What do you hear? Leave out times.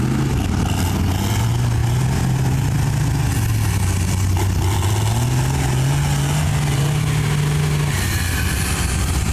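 Engine of a lifted Dodge Ram mud truck revving hard.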